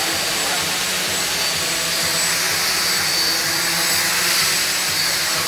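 The four ducted rotors of a quadrotor VTOL aerial vehicle running at steady speed: a loud, even rush of air with a high whine over it.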